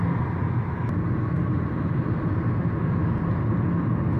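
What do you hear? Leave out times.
Wind rushing over a phone microphone outdoors.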